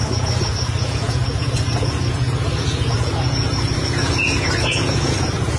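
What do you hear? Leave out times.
Insects trilling on one steady high note over a low steady rush of running stream water.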